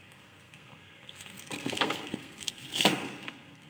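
Rustling of plastic wrapping and cardboard, with light knocks, as a plastic-wrapped dome CCTV camera is handled and set into its cardboard box. It starts about one and a half seconds in and comes in two short bursts, about two and three seconds in.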